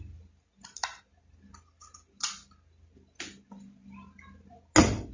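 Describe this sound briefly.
A utensil clinking against a bowl while raw eggs are beaten.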